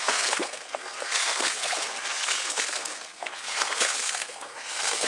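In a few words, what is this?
wading footsteps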